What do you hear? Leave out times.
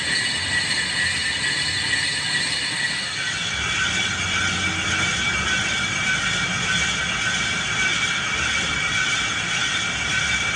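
Lathe boring tool cutting the inside of a spinning motorcycle wheel hub's brake drum, a steady high-pitched metallic squeal over the lathe running.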